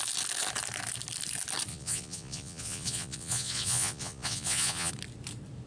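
A trading card pack's wrapper torn open and crinkled by hand: a dense crackling rush for about two seconds, then scattered crackles as the cards are worked out, dying away about five and a half seconds in.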